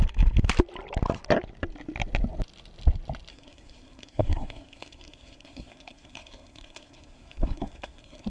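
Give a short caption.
GoPro in its waterproof housing going into sea water and being lowered on a rope.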